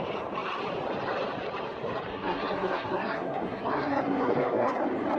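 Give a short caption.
Canadian CF-18 Hornet fighter jet flying past, the steady noise of its twin General Electric F404 turbofan engines.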